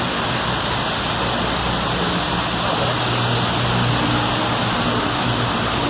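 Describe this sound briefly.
Steady rush of running water from a small garden waterfall and stream.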